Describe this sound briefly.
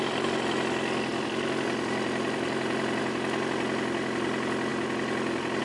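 Yamaha YZF-R6 inline-four engine idling steadily while it warms up after a cold start.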